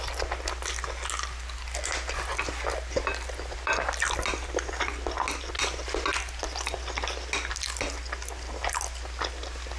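Close-miked chewing of spicy instant noodles and sausage: a steady run of short, sharp mouth clicks and smacks, the loudest about four seconds in.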